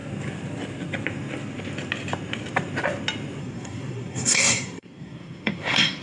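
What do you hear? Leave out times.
Large kitchen knife cutting through a pizza and scraping and clicking against the metal pan beneath it.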